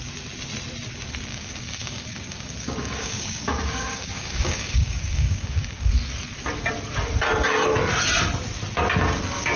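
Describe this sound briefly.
Potato rounds sizzling on the steel top of a Blackstone flat-top griddle, with a steady hiss.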